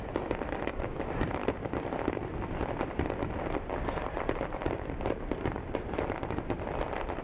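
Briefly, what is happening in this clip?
Fireworks finale barrage: aerial shells bursting in rapid, unbroken succession, a dense, loud stream of bangs and pops with no pause.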